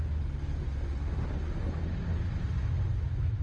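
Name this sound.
car engine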